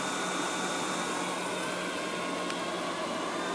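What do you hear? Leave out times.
Liectroux B6009 robot vacuum cleaner running as it cleans a rug and picks up pet fur: a steady whirring with a constant low hum.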